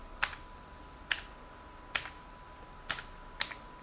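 Computer keyboard keys pressed one at a time, five separate clicks spaced about half a second to a second apart, as numbers are typed into spreadsheet cells. A faint steady high hum runs underneath.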